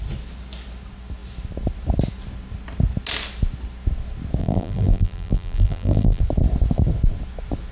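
Handling noise on a handheld microphone: irregular low thumps and bumps as it is moved about, thickest in the second half, with a short hiss about three seconds in.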